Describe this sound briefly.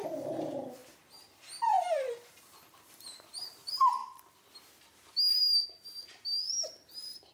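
Samoyed puppy whimpering and whining.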